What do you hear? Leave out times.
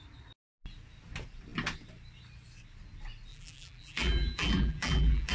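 Hammer blows on a steel rod driving the old wooden handle out of a rusty hatchet head clamped in a bench vise.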